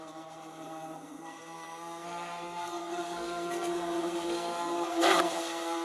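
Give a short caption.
Motor of a radio-controlled model speedboat running at speed, a steady whine that fades as the boat runs away and grows louder as it comes back.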